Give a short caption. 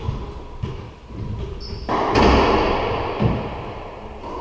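Racquetball hits in an enclosed court: the ball struck off racquets and walls, each hit a sharp thump that rings on in the court's echo.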